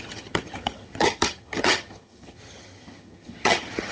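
A plastic DVD case and disc being handled: several sharp plastic clicks over the first two seconds, then a louder snap near the end.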